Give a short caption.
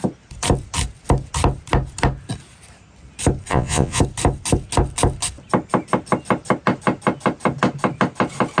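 Kitchen knife chopping an onion on a wooden cutting board.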